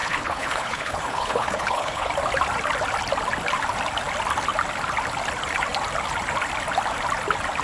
乾溪, Puli Township, Nantou County - Small streams
Stream sound, Small streams
Zoom H2n MS+ XY
Nantou County, Taiwan, 26 April 2016